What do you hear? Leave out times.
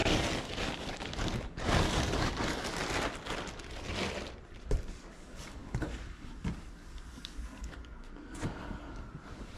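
Plastic packing bag rustling and crinkling in uneven bursts as it is handled and wrapped around a foam model-jet wing.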